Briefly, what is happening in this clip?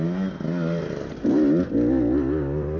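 Dirt bike engine revving unevenly.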